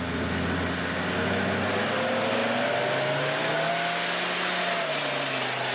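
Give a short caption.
Land Rover Discovery TD5's five-cylinder turbodiesel engine working under load as the truck climbs out of a deep mud rut.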